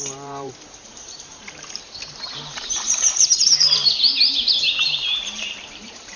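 Wild birds chirping and singing in quick, high, rising and falling calls, thickest in a fast run around the middle that steps down in pitch.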